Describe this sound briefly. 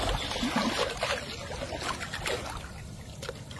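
Water trickling and splashing, rising and falling in loudness.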